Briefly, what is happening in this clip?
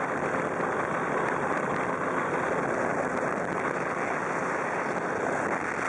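Steady rushing noise of a powered hang-glider trike in flight, with the engine and airflow on the microphone.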